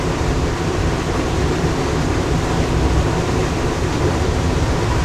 water stream going to the large pipe
21 March 2020, 17:00